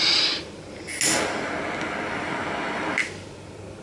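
A pocket gas lighter being used to light a piece of trioxane fuel bar: a brief hiss, then about a second in a sharp click as the lighter is struck. Its flame hisses steadily for about two seconds, and a second click follows as it is let go.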